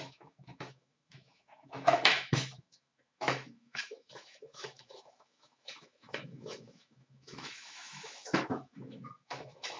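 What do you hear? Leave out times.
Boxes and card packs being handled on a counter: a scattered run of clicks, knocks and light rustles.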